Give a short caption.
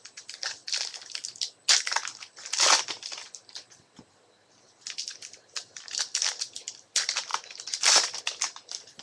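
Trading-card pack wrappers crinkling and tearing by hand as packs are opened, along with cards being handled and flipped through.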